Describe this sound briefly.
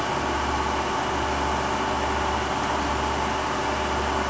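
Chevalier CG-1440A universal cylindrical grinder running smoothly through its automatic traverse grinding cycle.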